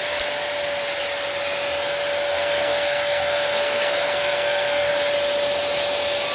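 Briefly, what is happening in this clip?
Hoover PowerDash GO pet spot cleaner's suction motor running with a steady whine and hiss as its hand tool is worked over damp carpet.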